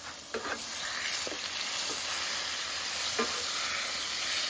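Beef burger patty sizzling steadily in a skillet, with a few short knocks and scrapes of a spatula against the pan.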